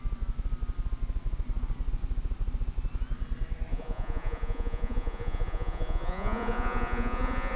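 Radio-controlled flying boat's motor whining. It eases off as the model settles onto the water, then is throttled up about six seconds in, the whine rising sharply in pitch and holding high as the boat speeds up across the water. A constant low fluttering rumble runs underneath.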